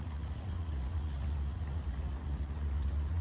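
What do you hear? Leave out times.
Wind buffeting the microphone outdoors.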